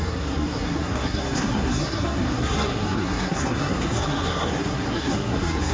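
Steady low mechanical rumble with a few faint, short high-pitched tones scattered through it.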